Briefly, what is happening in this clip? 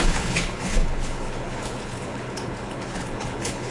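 Bubble wrap and packing plastic being slit with a small cutter and handled: a few sharp crinkles and clicks.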